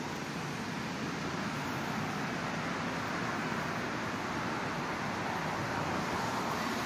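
Steady rush of road traffic on a beachfront boulevard, an even outdoor noise with no single event standing out.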